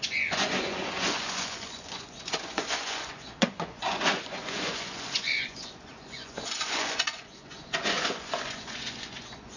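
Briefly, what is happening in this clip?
Dry kibble pellets scooped with a measuring cup and poured into a plastic tub, rattling and clattering in repeated bursts.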